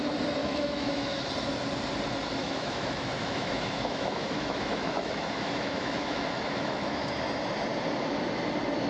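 Class 57 diesel locomotive 57308 passing at close range, its engine note strongest in the first couple of seconds, then the steady rumble of wheels on rail as the Class 221 Voyager unit it is dragging rolls past.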